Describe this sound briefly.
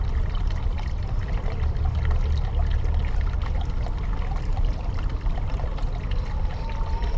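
Water trickling and pouring steadily.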